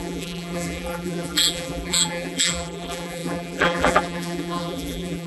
Sound effects > Objects / House appliances
Shots clink down
Shot glasses clink, put down on table.
table, clink, glasses